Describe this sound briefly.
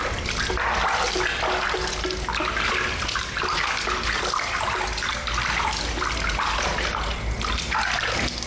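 Water splashing and dripping as a baby monkey is rinsed and rubbed by hand over a plastic basin.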